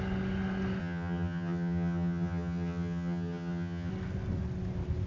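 A motorboat's outboard engine running at a steady pitch, its higher whine fading out over the first second or two, with wind rumbling on the microphone.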